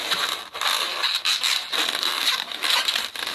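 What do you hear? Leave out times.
Latex 260 modelling balloons squeaking and rubbing against each other as they are twisted and wrapped together by hand, a continuous run of squeaks and crackles.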